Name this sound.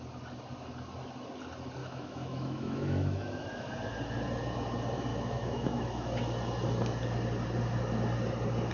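turbine vacuum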